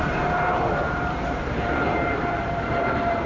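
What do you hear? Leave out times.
JF-17 Thunder's single RD-93 turbofan on landing approach with gear down: a steady, loud jet roar carrying a whine that holds its pitch.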